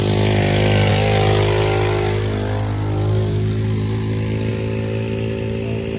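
An engine running steadily at one pitch, a low drone with many overtones that eases off slightly near the end.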